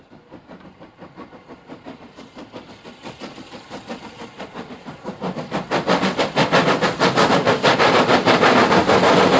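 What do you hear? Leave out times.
Metropolitan Railway No. 1, an 0-4-4 steam tank engine, working steam with a steady rhythm of exhaust chuffs as it approaches.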